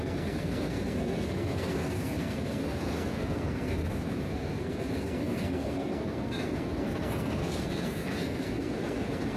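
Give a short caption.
Freight train of loaded autorack cars rolling past, a steady rumble with repeated clicks of the wheels over the rail joints.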